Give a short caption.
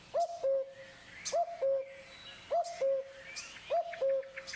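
Common cuckoo calling its two-note "cuck-oo".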